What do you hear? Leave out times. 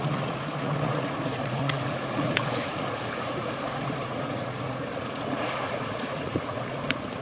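Twin Mercruiser 5.0 MPI V8 inboard engines of a 1986 Phoenix Black Hawk 909 express cruiser running at slow idle speed as the boat motors past.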